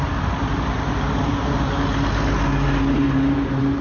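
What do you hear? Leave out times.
Road traffic passing on a multi-lane road, with a steady engine drone.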